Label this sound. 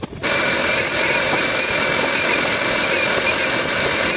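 vacuum cleaner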